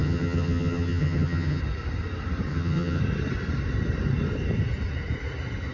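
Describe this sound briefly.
Amtrak Amfleet passenger cars rolling past at speed.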